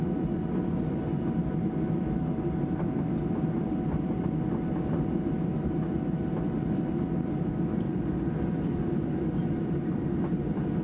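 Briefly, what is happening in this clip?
Cabin noise of a Ryanair Boeing 737-800 rolling on the ground after landing: a steady low rumble from its CFM56 engines and wheels.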